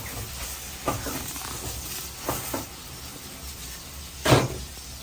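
Chapati frying in oil in a stainless-steel pan on a gas stove, a light steady sizzle. There are a few short knocks as the flatbread is pressed and turned, and the two loudest come near the end as a cooked chapati is lifted onto a metal plate.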